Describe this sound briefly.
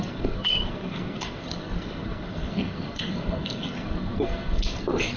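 A person chewing and biting chicken close to the microphone, with many small, irregular wet clicks of lips and mouth throughout.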